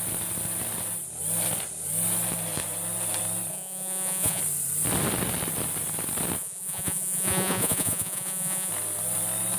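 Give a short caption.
Backpack brush cutter's small petrol engine running steadily at high speed while its spinning trimmer head cuts long grass, with a steady high whine over it. The engine note wavers and dips briefly as the head bites into the grass.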